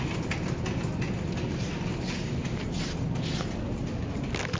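A plastic chip bag crinkles close by, loudest near the end, with phone handling rustles over a steady low hum.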